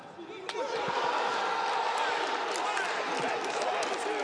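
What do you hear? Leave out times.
Footballers shouting and celebrating a goal in an empty stadium, many voices overlapping.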